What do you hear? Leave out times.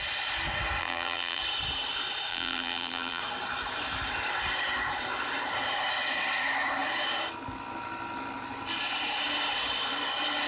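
Belt grinder running with a steel knife blade held against the belt, grinding the blade's edge bevel.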